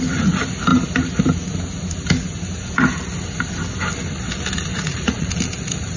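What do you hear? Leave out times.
Potato pancakes frying with a steady sizzle in a nonstick pan, with scattered short taps and scrapes of a spatula as they are turned.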